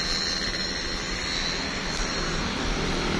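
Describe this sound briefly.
Road traffic: a motor vehicle passing on the road by the bridge.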